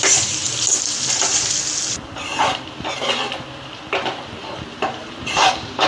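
Metal spatula stirring and scraping sliced shallots, dried red chillies and curry leaves as they sauté in a frying pan: a steady sizzle with irregular scraping strokes against the pan.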